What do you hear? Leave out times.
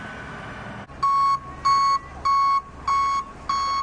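Flatbed tow truck's engine running steadily.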